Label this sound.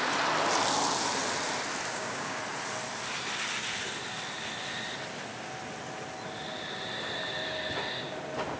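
tram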